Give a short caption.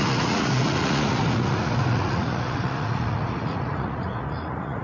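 A road vehicle passing by.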